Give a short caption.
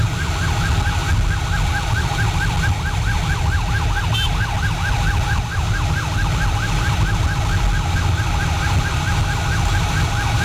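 A siren warbling fast and steadily without a break, over heavy wind rumble and a motorcycle engine riding at speed.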